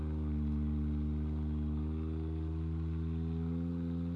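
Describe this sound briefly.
Rock-crawler buggy engine running and revving up and down in uneven pulls as the buggy crawls over boulders.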